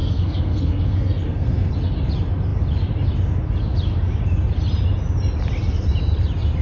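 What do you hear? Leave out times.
Birds chirping over a steady low rumble.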